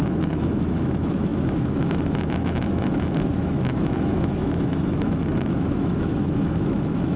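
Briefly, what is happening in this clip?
Boeing 737-900ER's CFM56 jet engines and rushing air, a loud, steady low rumble.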